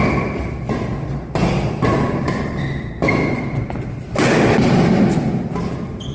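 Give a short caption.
Badminton rackets striking a shuttlecock in a fast doubles rally drill.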